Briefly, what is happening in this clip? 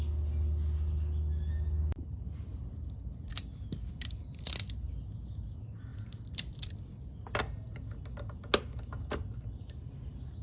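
Craftsman ratchet and socket working a bolt on a scooter's final-drive case.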